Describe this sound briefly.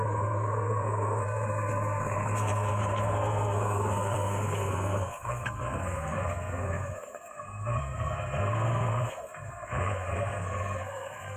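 JCB 3DX backhoe loader's diesel engine working under load as its front bucket pushes through pomegranate bushes.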